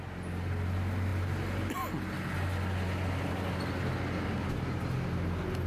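Street traffic noise with a steady, low mechanical hum, like an engine running nearby.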